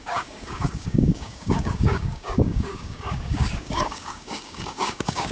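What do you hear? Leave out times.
A Berger Picard puppy and a larger black dog in rough play, making a string of short, low play-growls and barks.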